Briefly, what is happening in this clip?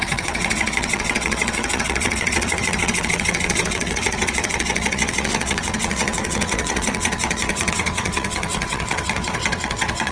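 A model Rider-Ericsson hot air engine (a PM Research 1/10-scale copy of an 1895 water-pumping engine) running steadily on the heat of its alcohol burner. It makes a fast, even mechanical clatter as the flywheel and linkages turn and drive its little water pump.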